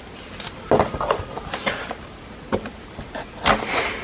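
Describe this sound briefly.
Metal spanner clicking and knocking on the axle nut of a Valco Baby Snap stroller wheel while it is worked loose, with irregular taps and scrapes and some rustling as the plastic wheel is handled in a cardboard box. A few knocks are much sharper than the rest.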